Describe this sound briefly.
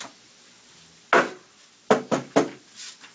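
Table-mounted Performax plunge router with a solid-carbide downcut spiral bit cutting through 3/4-inch MDF as the board is turned on a circle jig: a loud, steady whine.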